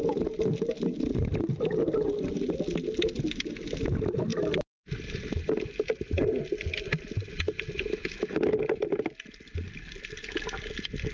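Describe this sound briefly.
Muffled, churning water noise with gurgling, as picked up by a camera held underwater.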